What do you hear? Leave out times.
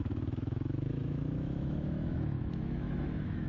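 Dirt-bike engine running as the bike pulls away.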